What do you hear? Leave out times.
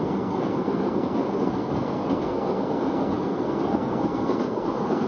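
Hankyu electric commuter trains running over a steel girder rail bridge: a steady loud rumble of wheels on rails, with clickety-clack from the rail joints.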